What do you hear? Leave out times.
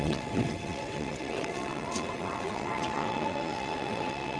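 N700S Shinkansen trains at the platform.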